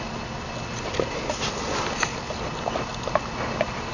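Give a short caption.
Malamute puppy mouthing and nosing a small piece of raw rhubarb: scattered soft wet mouth clicks and sniffs.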